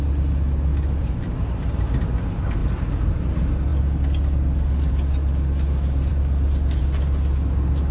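Classic car's engine running cold as it is driven slowly and gently, heard from inside the cabin: a steady low rumble that eases off for a couple of seconds soon after the start, then picks up again.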